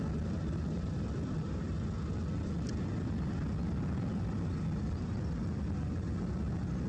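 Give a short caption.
Jet airliner engines at takeoff power.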